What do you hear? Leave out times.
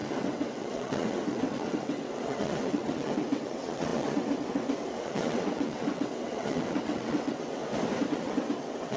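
Steel wheels of a JR electric commuter train clattering loudly and rhythmically over rail joints as the train runs along the platform.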